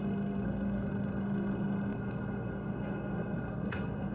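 Steady low mechanical hum, like a kitchen appliance or fan running, with one sharp click about three and a half seconds in.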